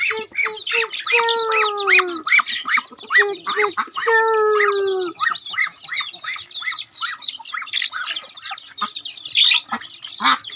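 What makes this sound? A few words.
duck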